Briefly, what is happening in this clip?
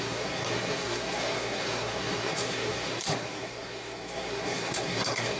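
Plastic wiring-harness plug being worked onto a washing machine motor's terminal block.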